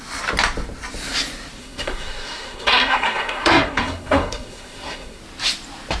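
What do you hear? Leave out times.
Handling noise from hand tools and small parts being picked up, set down and worked.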